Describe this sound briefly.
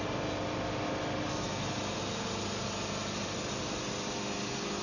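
Wood-Mizer LT70 bandsaw sawmill running under its diesel engine, the band blade sawing boards off a hardwood cant with a steady, loud hiss over the engine drone. The hiss thins briefly a few times.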